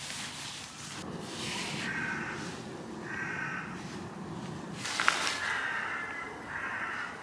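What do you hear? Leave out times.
Crows cawing several times in short runs of two or three caws.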